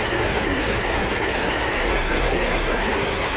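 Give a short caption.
Shallow rocky creek running: a steady wash of moving water, with a few faint clicks late on.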